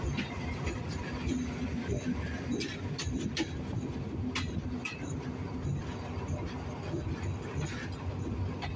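Alsthom diesel-electric locomotive running as the train rolls slowly over the rails: a steady low rumble with sharp wheel clicks at the rail joints, several in the first half.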